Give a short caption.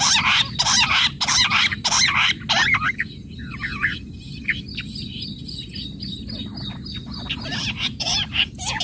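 Jungle bush quails calling.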